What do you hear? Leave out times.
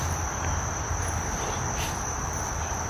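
Steady high-pitched chirring of insects, with a low background hum and a few faint knocks.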